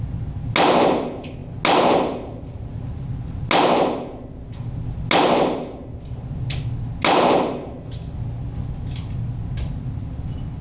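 .22 Walther GSP target pistols firing five single shots at uneven spacing over about six and a half seconds, starting about half a second in, each report echoing briefly in the indoor range. Fainter ticks fall between and after the shots over a steady low hum.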